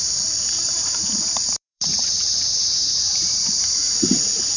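Steady, high-pitched chorus of insects, unbroken except for a brief moment just before two seconds in when all sound cuts out.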